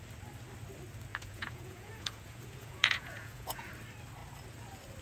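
Small ceramic and clay spice pots being handled and set down by hand: a few light clinks and clicks, the loudest about three seconds in, over a low steady hum.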